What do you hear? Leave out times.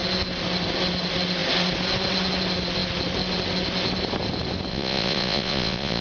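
Darley Stinger multirotor drone's electric motors and propellers buzzing steadily as it lifts off and climbs, heard up close from the camera mounted on the aircraft. A steady low hum with higher whining tones over a rushing noise.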